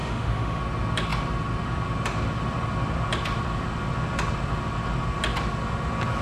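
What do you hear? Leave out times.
Acer automatic hydraulic surface grinder under power.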